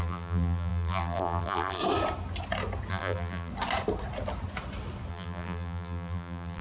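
German Shepherd eating dry kibble from a stainless steel bowl: irregular crunches of chewing, with clinks of kibble and teeth against the metal, loudest about two seconds in.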